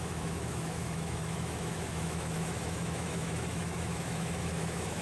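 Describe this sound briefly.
Rice harvester's engine running steadily at a constant low pitch, with an even mechanical noise over it.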